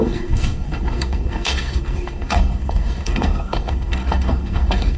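Irregular plastic clicks and taps as a power cord's plug is handled and pushed into the socket on a VIVOSUN LED grow light's driver box. The loudest knocks come about half a second in.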